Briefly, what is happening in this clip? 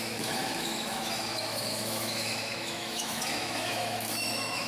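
Badminton in a large indoor hall: several sharp racket hits on shuttlecocks and short shoe squeaks on the court floor, over a steady low hum.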